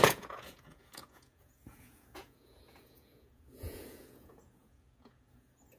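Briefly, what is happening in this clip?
Plastic Lego pieces being handled and pressed into place.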